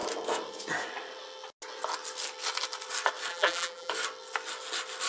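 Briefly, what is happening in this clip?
Wire brush scrubbing the threads of a rusty steel pipe nipple on top of a water heater in rapid, irregular scratchy strokes. The brushing cleans off old sealant before fresh Teflon tape and pipe dope go on.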